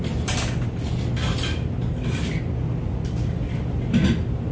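Fishing rods knocking and clattering against one another in a rack as they are handled: a few scattered knocks over a steady low hum.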